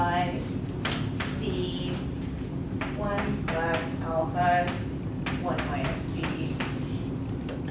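Chalk tapping and scratching on a chalkboard as an equation is written: a scatter of short sharp clicks over a steady low room hum. A woman's voice speaks quietly in short snatches between the strokes.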